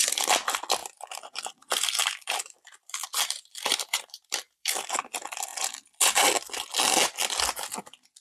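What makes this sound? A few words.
card pack wrapper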